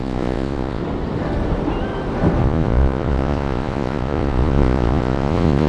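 Ocean surf breaking and washing over the boulders of a rock jetty, with wind buffeting the microphone. The wash swells louder near the end.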